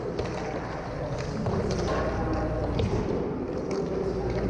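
Hockey sticks and pucks knocking on the ice and boards: about four sharp, separate clacks, over a steady low hum and the scrape of skate blades on ice.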